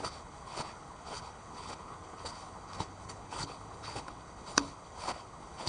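Footsteps of a person walking at an even pace, about two steps a second, with one sharper knock about four and a half seconds in.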